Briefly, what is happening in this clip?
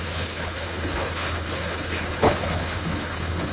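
Overhead kitchen cupboard being handled as a bottle is put away.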